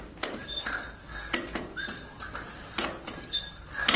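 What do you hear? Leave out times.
Irregular clicks and creaks from a plastic garden sprinkler pipe being pressurised by an air pump until it buckles, over a faint steady whine.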